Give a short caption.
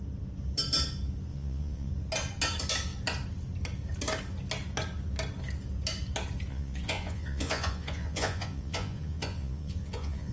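A metal spoon clinking and scraping against a glass jug and bowl in scattered taps.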